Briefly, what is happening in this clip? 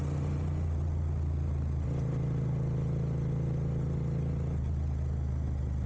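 Yamaha MT-07 (FZ-07) 689 cc parallel-twin engine and exhaust running under way in city riding.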